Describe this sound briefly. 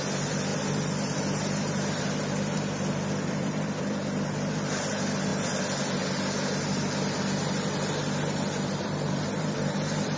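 Diesel tractor engine running steadily under load, driving a PTO-powered paddy straw chopper through rice stubble; the chopper's cutting rotor and the shredded straw add a broad whirring noise over the engine.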